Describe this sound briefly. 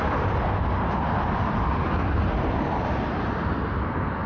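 Road traffic on a city bridge: a steady wash of car noise, swelling louder several times as vehicles pass close by.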